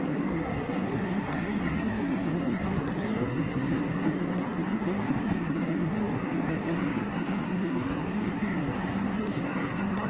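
Subway Q train running away down the tunnel from the station: a steady, loud rumble with a faint thin high tone over it.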